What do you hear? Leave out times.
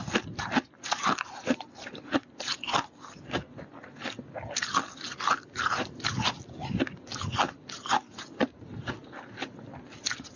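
Freezer frost being bitten and chewed close to the microphone.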